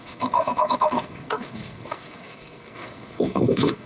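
Hands rubbing and scratching a paper-backed paint inlay strip as it is handled and laid onto a painted wooden chest: a quick run of short scratchy strokes in the first second, then a few more near the end.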